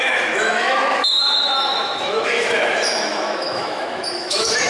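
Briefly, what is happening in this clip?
Indoor basketball game sounds echoing in a gym hall: spectators' and players' voices and calls, sneakers squeaking on the hardwood floor and a basketball bouncing.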